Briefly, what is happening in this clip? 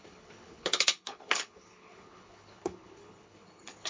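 Cordless drill running in several short bursts, boring holes into an oak table frame.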